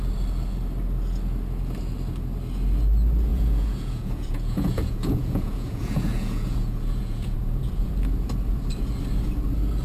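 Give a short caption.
Car engine running, heard from inside the cabin as the car drives, a steady low hum and rumble.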